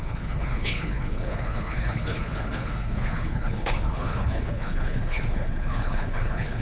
Shanghai, China - Line 10 (Shanghai Metro)
from East Nanjing Road Station to Youdian Xincun Station, Binaural recording, Zoom H6+ Soundman OKM II
23 November 2013, 19:01